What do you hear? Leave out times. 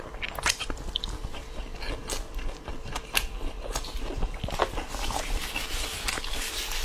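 Close-miked eating of a rolled pancake wrap (guozi bing): biting and chewing, with irregular small crisp clicks and smacks of the mouth.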